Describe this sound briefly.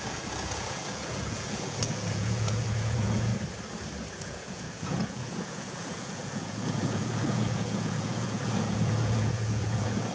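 Open safari vehicle's engine running as it drives slowly along a dirt track, with a low hum that swells and eases, over rumbling road and wind noise.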